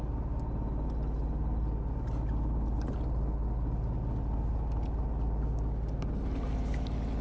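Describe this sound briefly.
Boat engine running steadily at idle, a constant low hum.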